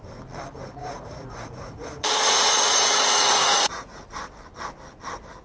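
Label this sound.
power tool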